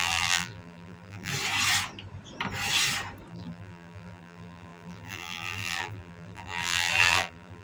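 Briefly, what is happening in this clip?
Kitchen knife drawn through set jelly in a fluted tart pan, the blade scraping along the pan's base as the jelly is scored into cubes.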